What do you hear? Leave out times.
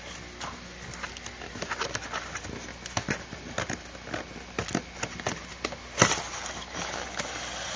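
Cardboard toy box being handled and its inner tray slid out: irregular taps, scrapes and rustles of cardboard and packaging.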